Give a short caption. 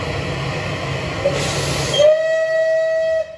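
Bulleid West Country class steam locomotive 34092 City of Wells hissing steam.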